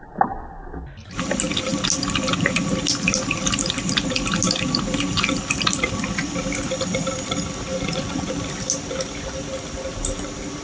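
Thin stream of water from a bathroom tap trickling and splashing into a ceramic sink, with many sharp drips and splashes. It starts about a second in, after a short quiet, muffled stretch.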